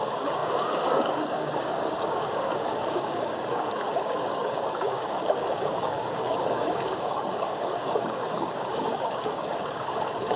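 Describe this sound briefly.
Shallow rocky stream running over stones and small riffles: a steady babble of flowing water.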